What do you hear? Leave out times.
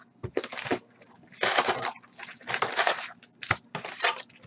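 Upper Deck Full Force hockey card box being opened and its foil card packs torn open.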